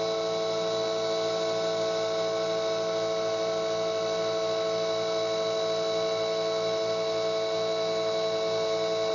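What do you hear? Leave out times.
A CNC mill's BLDC spindle motor running a 45-degree chamfer mill through 6061 aluminium under coolant spray: a steady whine of several held tones over a hiss.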